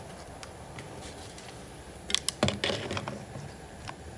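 Scattered clicks and light knocks of portable radios being handled and their buttons pressed, over a low background hiss. The loudest click comes a little under two and a half seconds in.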